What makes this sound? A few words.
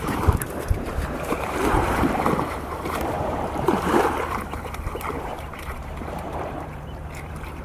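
water splashing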